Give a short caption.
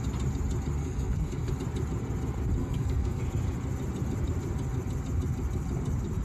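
Single-truck vintage electric tram rolling slowly on its rails: a steady low rumble, with a few faint clicks.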